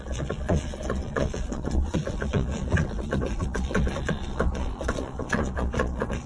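Hand ratchet with a Torx T40 bit clicking in quick, uneven runs while backing out a bolt, with one louder click about half a second in.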